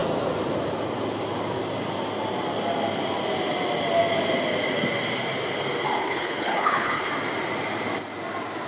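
Mitsubishi Crystal Mover rubber-tyred LRT car pulling into an elevated station: steady rolling noise with an electric whine falling in pitch as it slows to a stop. The sound cuts off abruptly near the end.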